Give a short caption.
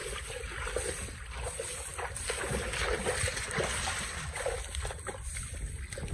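Footsteps sloshing through shallow, muddy canal water, an irregular run of small splashes and squelches over a steady low rumble.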